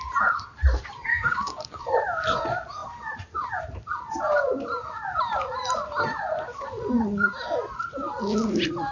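Young German Shorthaired Pointer puppy whining in a nearly unbroken string of short calls that waver up and down in pitch.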